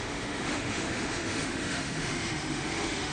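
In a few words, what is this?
engine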